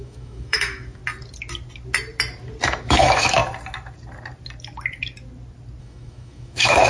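Lemonade being measured with a stainless steel jigger and tipped into a metal cocktail shaker over ice: two short pours about four seconds apart, among light clinks and taps of the jigger and bottle.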